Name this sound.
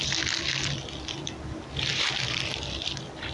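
footsteps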